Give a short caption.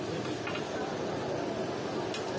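Chopped tomatoes and green chillies sizzling on a hot flat griddle (tawa), with a metal slotted spatula scraping and clicking against the plate as it stirs them.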